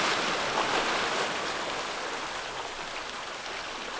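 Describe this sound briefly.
Sea waves breaking and washing up on a beach.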